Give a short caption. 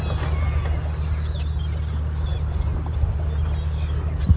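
Seagulls calling in high, wavering cries over a shoal of feeding fish, above the steady low hum of the small boat's engine running.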